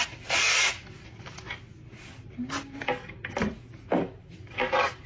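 Cordless drill driving a screw into the chair's plastic seat in a short burst about half a second in, followed by clicks and knocks as the drill is set down and the seat is handled.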